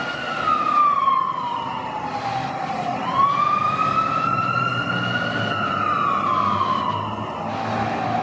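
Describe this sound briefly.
Fire truck siren wailing.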